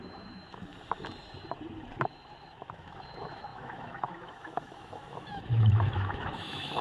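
Underwater sound of a scuba diver breathing through a regulator: bubbles gurgling, with scattered sharp clicks. A louder rush of bubbles comes about five and a half seconds in, and the sound cuts off abruptly near the end.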